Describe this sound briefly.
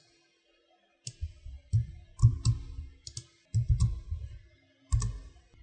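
Scattered clicks of a computer mouse and keyboard, in short clusters with pauses between them, as git commands are selected, copied and entered.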